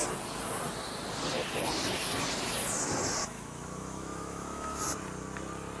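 Pressure washer spraying water in a loud hiss; about halfway through the spray stops and only the washer's engine is heard running steadily, then the spray starts again near the end.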